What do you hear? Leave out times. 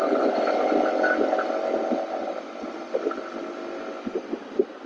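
Muffled riding noise of a Yamaha R15M sport bike on the move, heard through a clip-on mic.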